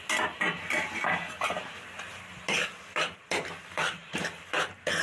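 Steel spoon scraping and clinking against a kadhai while a thick grated-carrot mixture is stirred into sugar syrup: about a dozen quick knocks, irregularly spaced, with a short lull about one and a half seconds in.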